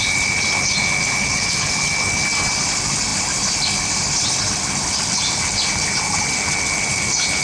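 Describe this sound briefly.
Water bubbling and trickling steadily into a pond from an inflow.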